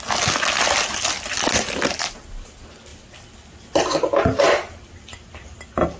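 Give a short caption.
Plastic packing wrap and a cardboard box crinkling and rustling as plates are unpacked by hand. The sound comes in bursts.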